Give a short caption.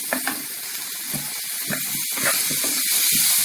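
Chopped tomato sizzling in hot oil and fried onions in a non-stick wok.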